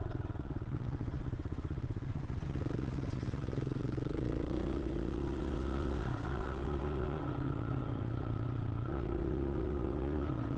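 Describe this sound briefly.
KTM 500 dirt bike's single-cylinder four-stroke engine pulling through the low gears.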